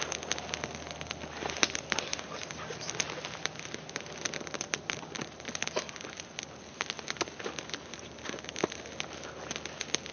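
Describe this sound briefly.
Wood campfire crackling, with many sharp pops and snaps.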